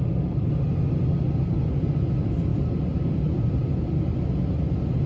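Steady low rumble of engine and air noise inside an airliner's passenger cabin, with a faint steady whine above it.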